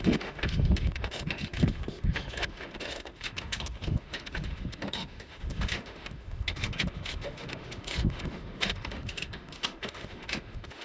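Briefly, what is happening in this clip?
Socket ratchet clicking in quick runs along with metal knocks and low thuds, as the bolts on a steel jockey wheel clamp are worked.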